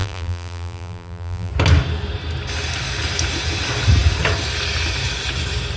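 Automatic urinal flush valve firing: a sharp clunk about two seconds in, then a steady hiss of water rushing through the valve for about three seconds, with a low thud partway through.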